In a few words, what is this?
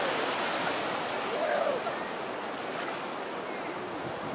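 ocean surf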